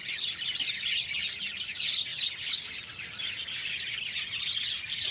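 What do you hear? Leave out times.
Dense, continuous high-pitched chirping and chattering of many small birds, with no let-up.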